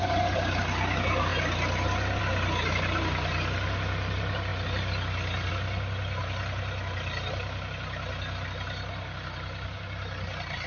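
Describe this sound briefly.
PowerTrac Euro 47 tractor's three-cylinder diesel engine running steadily under load as it pulls a cultivator through rocky soil, growing fainter as the tractor moves away.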